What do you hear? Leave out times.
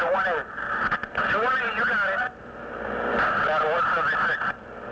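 Fire-department two-way radio traffic from a scanner tape: narrow-band, garbled voices with no clear words, broken by short squelch dropouts between transmissions.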